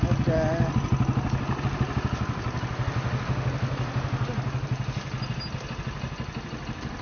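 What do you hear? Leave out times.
Honda Super Cub with a 75cc bored-up four-stroke single and Takegawa exhaust being kick-started.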